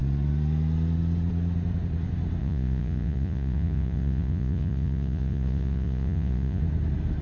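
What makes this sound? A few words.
motorcycle engine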